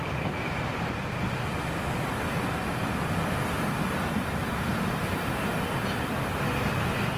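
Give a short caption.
Steam locomotive working a passenger train out over curved pointwork.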